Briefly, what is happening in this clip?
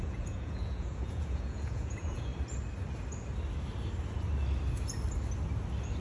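Woodland ambience: scattered faint bird chirps over a steady low rumble.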